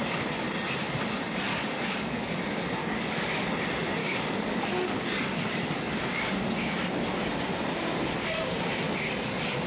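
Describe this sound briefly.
Freight train of bogie hopper wagons rolling steadily past: a continuous heavy rumble of wheels on rail, with scattered sharp clacks from the wheelsets.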